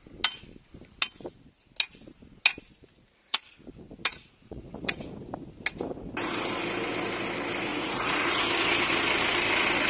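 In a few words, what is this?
tractor engine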